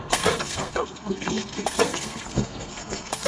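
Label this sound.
glass cracking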